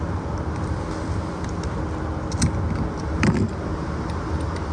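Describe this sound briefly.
Steady low rumble of a car heard from inside the cabin.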